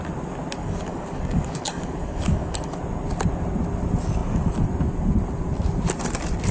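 Handling noise and scattered light clicks and taps from a small cardboard box of colour pencils being handled and opened. The clicks come thick and fast in the last couple of seconds.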